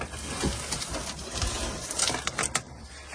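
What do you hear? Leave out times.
Scattered knocks and bumps as a small dinghy is lifted and tilted on a boat deck, over a steady low rumble.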